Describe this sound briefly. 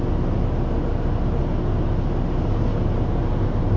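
City bus engine idling while the bus stands still, a steady low hum heard from inside the cabin, with cars passing outside.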